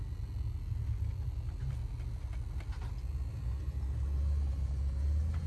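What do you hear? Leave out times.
Old GMC Sportscoach motorhome under way, heard from its cab: a steady low engine drone with road noise.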